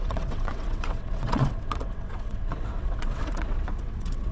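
Curbside junk being rummaged and handled: a run of small clicks and knocks from hard items knocking together, with one louder thump about one and a half seconds in.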